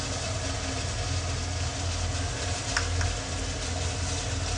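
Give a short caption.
A steady low machine hum.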